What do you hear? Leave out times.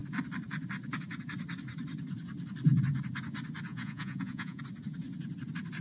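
Paper blending stump rubbing 2B pencil graphite into sketchbook paper in many quick small circular strokes, a faint dry scratching as the shading is smudged out.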